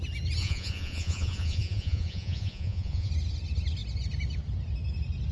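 Birds chirping and whistling: many short, high, wavering calls overlapping throughout, over a steady low rumble.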